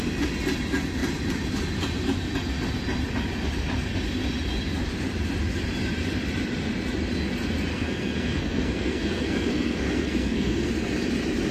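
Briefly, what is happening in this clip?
Freight train of covered hopper cars passing close by: steady, loud rolling of steel wheels on the rails.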